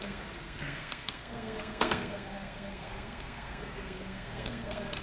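Computer mouse and keyboard clicks: about eight sharp clicks spread unevenly over a few seconds, the loudest about one and a half seconds in.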